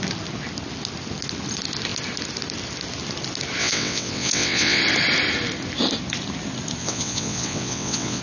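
Small wood campfire crackling: sharp, irregular pops and snaps, thickest in the first half, over a faint low background hush.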